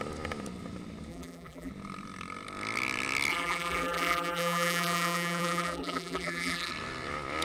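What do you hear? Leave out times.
Pit bike engine revving up and down over and over as the rider accelerates and backs off through the course, heard close from onboard.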